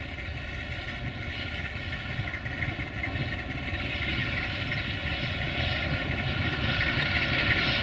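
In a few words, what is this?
diesel locomotive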